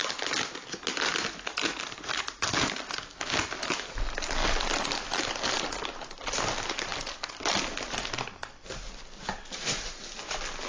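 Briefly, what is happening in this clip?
Plastic snack packets crinkling as they are handled and set down, with tissue paper rustling in a cardboard box. The crinkling runs almost without a break, with a few short lulls.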